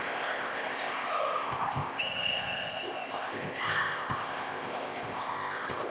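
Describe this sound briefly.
Busy indoor volleyball hall: volleyballs being struck and bouncing on the courts, with a constant hubbub of players' and spectators' voices echoing in the large room. Several short, high referee whistle blasts sound at intervals.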